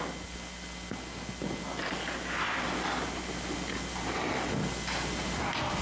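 A Bible being closed and handled: a sharp click about half a second in, then paper rustling and soft shuffling.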